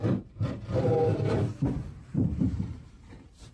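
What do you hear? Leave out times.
Steel hydraulic accumulator bottle being handled and lifted out of its steel mounting box, with irregular scraping and knocking of metal on metal.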